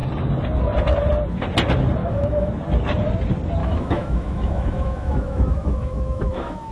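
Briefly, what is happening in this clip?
Loud low noise with several sharp knocks.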